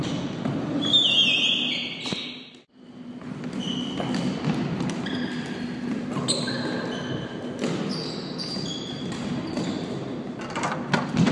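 Sneakers squealing again and again on a sports-hall floor during fast floorball play, with scattered sharp clacks of sticks and ball. The loudest squeal comes early, and the sound drops out for a moment about two and a half seconds in.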